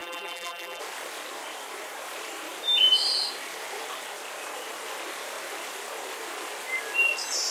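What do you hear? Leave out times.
Steady rush of a forest waterfall.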